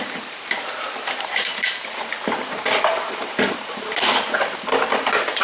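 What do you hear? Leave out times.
Small clicks, taps and scrapes of a GFCI receptacle and its copper wires being handled as the wires are taken off its screw terminals.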